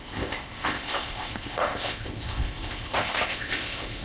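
Cardboard gift box being opened and tissue paper rustling, with a few short sharp clicks, the loudest a little under two seconds in.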